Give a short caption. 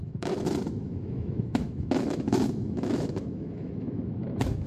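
Daylight aerial fireworks shells bursting in rapid runs of sharp bangs over a continuous low rumble.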